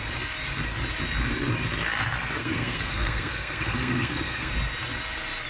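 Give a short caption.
Electric hand mixer running at a steady speed, its beaters working through thick cake batter in a plastic bowl.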